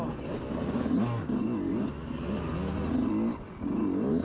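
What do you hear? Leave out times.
Dirt bike engine revving up and down over and over as the throttle is worked.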